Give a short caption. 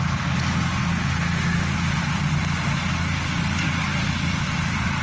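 Steady outdoor background noise with a low, even hum underneath and no distinct events.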